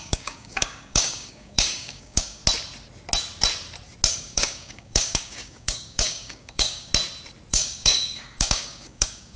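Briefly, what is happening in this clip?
Hand ratchet loosening cam cap bolts.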